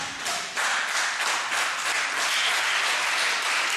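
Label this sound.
crowd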